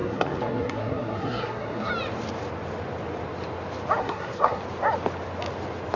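A dog barks three short times, about half a second apart, near the end. Before that come a couple of high chirps.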